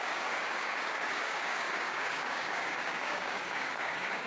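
An audience applauding steadily in a hall.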